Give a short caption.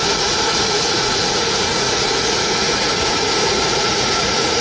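Galvo laser cutting machine running: a steady whirring hum with several steady tones.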